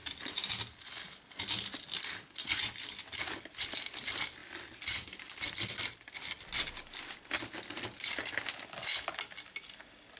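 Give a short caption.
Sand mould stiffened with water glass (sodium silicate) being broken apart by hand: irregular crunching and scraping of the sand, with metal tongs clinking against the freshly cast aluminium piece.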